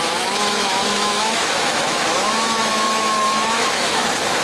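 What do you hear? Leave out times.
Bandit hand-fed wood chipper running: a loud, steady engine-and-drum drone.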